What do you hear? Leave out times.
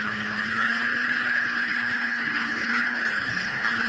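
Snowmobile engine running under way.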